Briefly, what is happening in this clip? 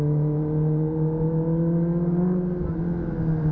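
Kawasaki Ninja ZX-10R's inline-four engine heard from the rider's seat, running steadily in traffic. Its note climbs slowly as the bike gains speed.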